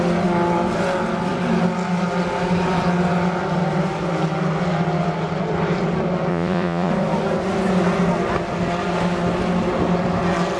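A pack of British Touring Car Championship race cars running through a corner together, their turbocharged four-cylinder engines overlapping in a loud, steady mix of engine notes.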